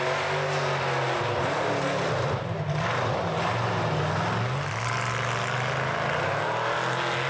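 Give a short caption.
Chevy Silverado mega truck's engine running hard under heavy throttle while pushing through deep mud. Its pitch rises and dips with the throttle and holds steady for long stretches.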